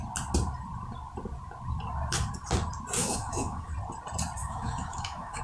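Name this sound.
screwdriver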